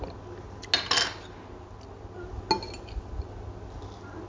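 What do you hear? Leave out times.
Short clicks and knocks of eating at a table.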